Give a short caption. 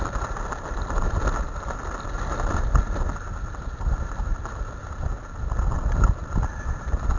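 Wheels of a dog-drawn rig rolling over a gravel track, an uneven rumble, with wind buffeting the microphone.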